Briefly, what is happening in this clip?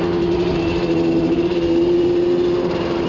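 Yamaha Banshee ATV's twin-cylinder two-stroke engine running under way, its pitch rising and falling with the throttle.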